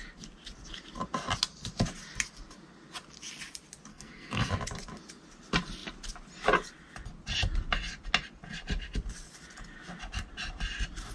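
Paper being handled and folded by hand: irregular soft rustles, crinkles and light taps as the edges of a white paper library pocket are creased over.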